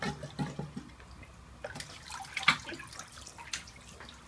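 Water sloshing and dripping in a filled bathroom sink in irregular splashes as a face wearing a snorkel mask is lifted out of it.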